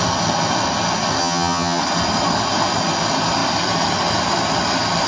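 MAP-gas torch flame burning with a steady hiss, heating a copper capillary tube at the filter drier for brazing.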